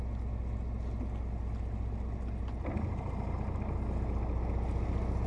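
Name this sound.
boat engine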